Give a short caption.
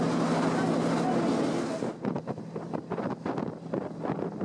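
Passenger ferry under way: steady engine drone with wind buffeting the microphone.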